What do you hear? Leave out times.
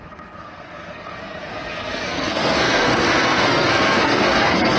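An electric multiple-unit passenger train passes at speed across the level crossing, its wheels and rails rushing.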